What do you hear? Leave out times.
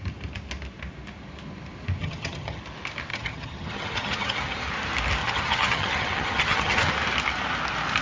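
HO-scale model trains running on Kato Unitrack: a steady rolling hiss and rattle of metal wheels and motor on the track.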